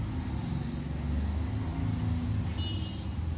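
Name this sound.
vehicle engine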